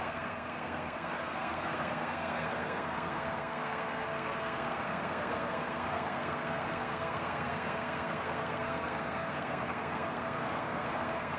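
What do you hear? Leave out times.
Bucket truck's engine running steadily to power the boom.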